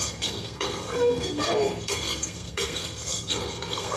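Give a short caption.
A metal spatula scraping and clanking against a steel kadai as shelled peanuts are stirred and roasted.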